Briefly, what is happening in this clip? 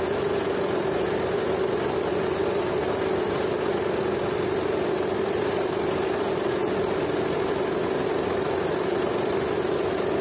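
Jiangdong 8 hp single-cylinder diesel engine running steadily, driving a belt-driven mill that grinds dried coffee beans. The engine and mill make one continuous, even racket that does not change.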